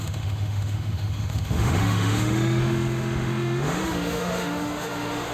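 A vehicle engine running at a low steady speed, then revving up sharply about one and a half seconds in and holding there. Its pitch steps up again to a higher steady level just before the end.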